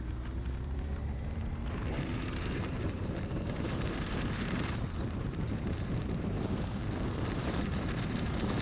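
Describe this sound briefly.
Kawasaki 1400 Concours inline-four engine accelerating out of a turn.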